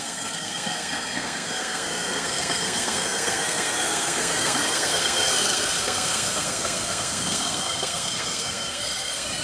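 Ex-SECR P-class 0-6-0 tank steam locomotive no. 753 and its carriage running past, the noise swelling to a peak about halfway and then easing off. A steady high squeal rides over the running rumble.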